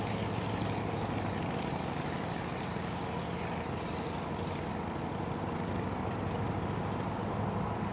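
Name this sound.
motorcycle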